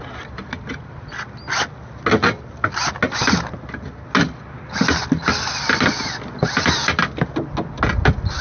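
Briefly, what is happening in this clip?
Rotary cleaning rod spinning inside a lint-clogged rooftop dryer vent, clattering against the metal vent cap as it clears the lint.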